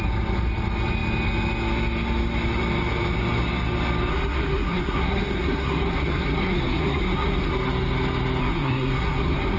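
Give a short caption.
Race car engine heard from inside the cockpit under hard acceleration.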